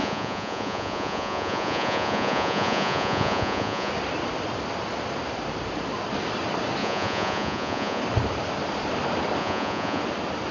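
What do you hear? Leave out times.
Torrent of brown floodwater rushing through a swollen river in a steady, loud rush.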